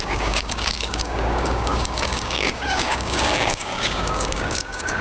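Close rustling and crinkling of a white cover sheet being handled on a PVC pipe frame, with many scattered clicks and knocks from the pipe and its fittings, over a low steady rumble.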